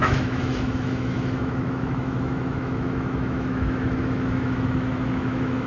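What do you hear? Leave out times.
An engine idling steadily, a low even hum.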